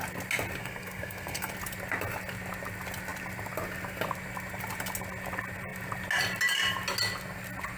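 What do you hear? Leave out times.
A spoon stirring harira in a large cooking pot.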